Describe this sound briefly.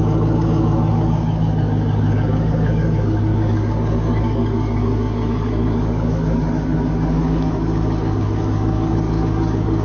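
A 2000 Pontiac Firebird Trans Am's LS1 5.7-litre V8 idling steadily through an SLP LM1 exhaust as it warms up after a cold start.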